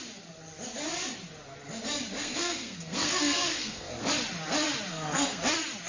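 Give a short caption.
Nitro glow engine of a Kyosho FO-XX GP radio-controlled car, revving up and down again and again as the car is driven in short throttle bursts.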